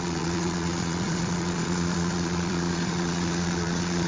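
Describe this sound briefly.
Massey Ferguson tractor's diesel engine running at a steady speed, driving a Gautam threshing machine, with the thresher's working parts whirring along; a steady, even drone.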